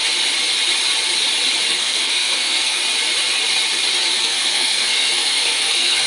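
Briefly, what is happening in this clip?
Large vertical band saw running steadily and ripping logs lengthwise into beams: a loud, continuous hiss of blade and sawdust.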